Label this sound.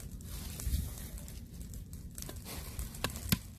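cleaver chopping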